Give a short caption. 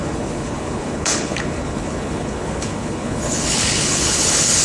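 A sharp click.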